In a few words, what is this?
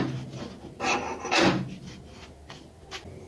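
drill chuck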